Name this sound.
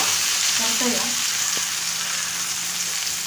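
frying food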